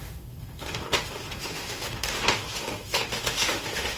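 Paper ballot sheets being handled and torn apart by hand: rustling with irregular short crackles and ticks.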